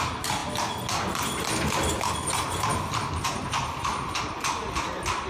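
Horse hooves clip-clopping on a hard path as a horse-drawn carriage passes, a steady run of sharp strikes about four a second.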